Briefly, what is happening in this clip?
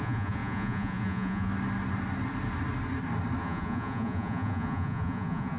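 Car engine and road noise heard inside a moving car's cabin at speed.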